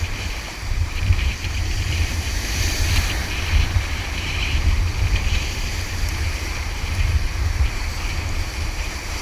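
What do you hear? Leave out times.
Rushing whitewater of a river rapid heard from an inflatable kayak running through it, with heavy rumbling buffeting of wind and water on the microphone.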